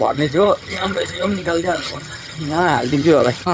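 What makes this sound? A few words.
speech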